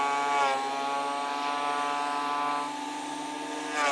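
Vevor 12.5-inch benchtop thickness planer running with a steady motor whine. The whine drops in pitch right at the start and again near the end as the cutterhead bites into a rough, warped chainsaw-milled board.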